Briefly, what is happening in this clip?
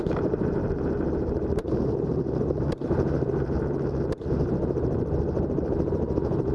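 Helicopter running steadily in flight, an even, dense drone, broken by a handful of brief sharp clicks spread through it.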